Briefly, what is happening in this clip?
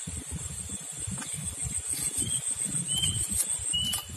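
Riverbank ambience: wind buffeting the microphone as a fluttering low rumble, under a steady high insect drone.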